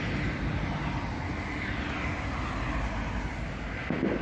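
Steady rushing noise of passing road traffic, swelling and fading slowly, with two sharp clicks about four seconds in.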